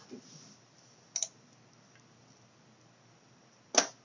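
Computer mouse button clicks: one press-and-release click about one and a half seconds in, and a louder one at the very end, over quiet room tone.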